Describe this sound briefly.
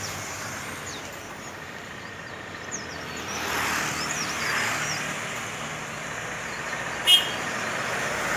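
Street traffic: motorcycles and trucks passing with engines running, swelling and fading as each goes by.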